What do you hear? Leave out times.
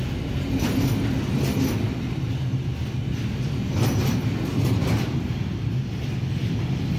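Container freight wagons rolling past at close range: a steady low rumble of wheels on rails, with repeated clicks as the wheels pass over rail joints.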